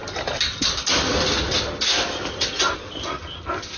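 Goats crowding in with scuffling steps on dirt and stones, mixed with footsteps, and a few faint short high calls about three seconds in.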